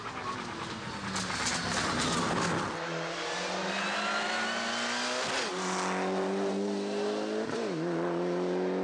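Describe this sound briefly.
Mitsubishi Lancer Evo 9 race car's turbocharged 2.0-litre four-cylinder engine under hard acceleration. The pitch climbs through each gear and drops at every shift. It grows louder as the car passes close and fades as it drives away, over several passes through the bends.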